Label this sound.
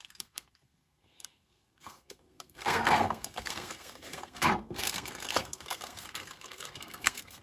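plastic bag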